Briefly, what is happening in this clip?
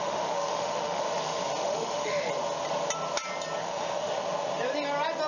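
A metal spatula clanks and scrapes on a hibachi griddle's steel plate.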